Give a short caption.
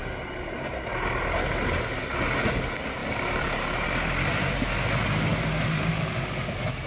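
Tractor engines working a muddy course, the engine note rising and falling under throttle, with abrupt changes where one tractor gives way to another.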